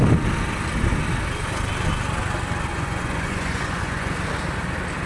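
Steady road traffic noise from motorcycles, auto-rickshaws and cars on a busy town road, a low even rumble.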